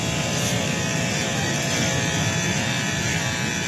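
Electric hair clippers buzzing steadily as they cut hair.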